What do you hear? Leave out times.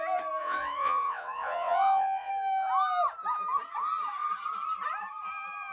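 Several young girls squealing and laughing with excitement, high overlapping shrieks that slide up and down in pitch.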